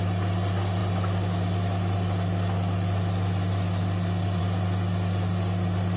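Borewell drilling rig running steadily and loudly, a constant low engine note with a hiss of air and water spraying rock cuttings out of the top of the bore's casing pipe.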